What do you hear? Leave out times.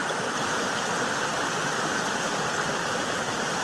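Rocky stream flowing fast over and around boulders: a steady, unbroken rush and splash of water.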